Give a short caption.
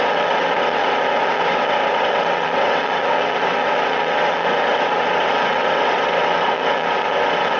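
Milling machine spindle driving a 25 mm indexable end mill with APMT 1003 carbide inserts through a 2 mm deep cut in a metal block at a slow feed.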